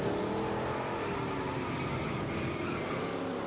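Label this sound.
car engine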